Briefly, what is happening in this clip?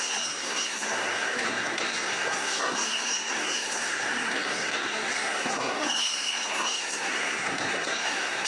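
Cursal TRV 1600L automatic firewood cross-cut saw running, its 700 mm circular blade cutting a bundle of wood slabs into firewood lengths. It goes in a steady rhythm.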